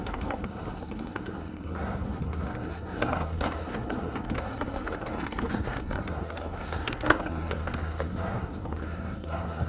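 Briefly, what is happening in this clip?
Mountain bike rolling down a dirt forest trail: steady tyre and wind rumble on the helmet camera's microphone, with the bike's frame and chain rattling and clicking over bumps and roots.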